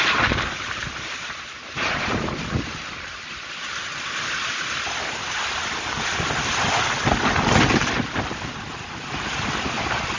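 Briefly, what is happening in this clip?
Storm wind gusting hard across the microphone with driving rain, a rushing noise that swells and eases in gusts.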